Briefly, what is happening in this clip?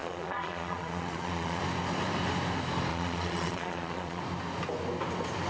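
Caterpillar 336E LN tracked excavator with a demolition shear working a concrete rubble pile: its diesel engine runs steadily under load, with scattered clanks and crunches of broken concrete and steel, a few sharper knocks among them.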